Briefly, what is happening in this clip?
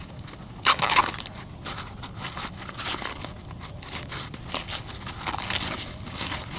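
Irregular crunching and tearing sounds in short bursts at uneven intervals, from food being handled during cooking.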